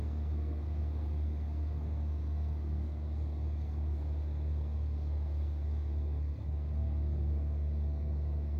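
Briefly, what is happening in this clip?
Inside an Irish Rail 2800 class diesel multiple unit on the move: a steady low drone from the railcar's diesel engine under the running noise of wheels on rail.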